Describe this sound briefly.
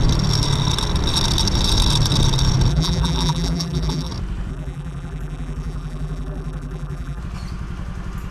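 Yamaha Mio scooter's single-cylinder four-stroke engine running under way, its note rising and falling with the throttle.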